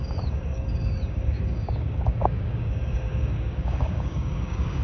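Outdoor ambience: a fluctuating low rumble, a faint steady high whine and a few short bird chirps.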